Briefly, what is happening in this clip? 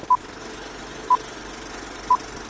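Film-leader countdown.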